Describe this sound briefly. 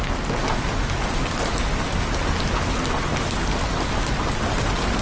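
Hard, steady spring rain, with many drops tapping on surfaces and a low rumble underneath.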